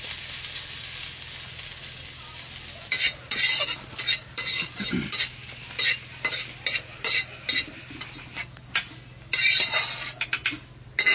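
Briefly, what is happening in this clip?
Chopped garlic sizzling as it fries in a metal kadai, stirred with a steel spatula that scrapes and clicks against the pan.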